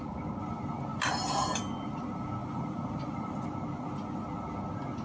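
One sharp metallic clink against a steel plate about a second in, ringing briefly, as hands work rice-flour dough in it, over a steady low background hum.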